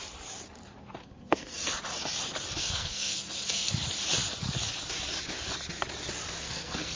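Painted plastic bumper cover being hand-sanded with 400-grit sandpaper: quick back-and-forth scratchy strokes that scuff off the clear coat before painting. There is a short lull about a second in.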